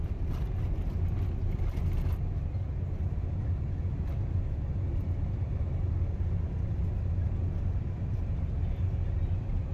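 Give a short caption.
Cabin noise inside a moving Nissan NV350 van: a steady low rumble of engine and tyres on the road.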